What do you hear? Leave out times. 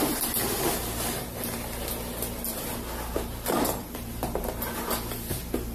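Hands handling and opening a cardboard shipping box.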